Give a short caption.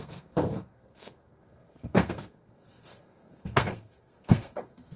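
Irregular knocks, bumps and clatters from a Dometic compact DC fridge being handled: its door swung and shut, the unit shifted about in its plastic wrap and cardboard box on a hand trolley.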